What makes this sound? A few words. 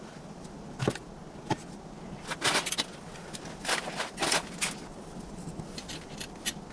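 knocks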